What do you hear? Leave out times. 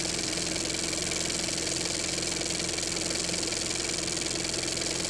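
Television static.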